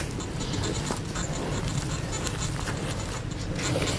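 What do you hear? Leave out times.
Gloved hands scraping and sweeping dry, stony soil into a hole to fill it in: a faint scratching with a few light clicks of pebbles.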